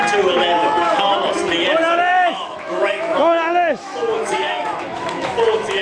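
Raised voices shouting and calling, with two loud drawn-out shouts about two and three and a half seconds in.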